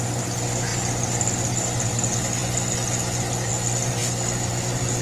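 Steady electrical hum with a faint hiss of water, typical of an aquarium filter's motor running.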